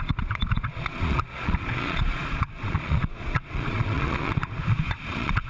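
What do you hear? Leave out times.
Dirt bike engine heard from on board the moving bike, revving up and falling back again and again as the rider works the throttle and gears around the motocross track, under heavy wind rush and buffeting on the microphone.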